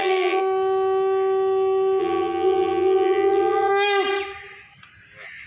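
Conch shell (shankh) blown in one long, loud, steady note. It ends about three and a half seconds in with a quick drop in pitch as the breath runs out. Voices briefly shout over the first half-second.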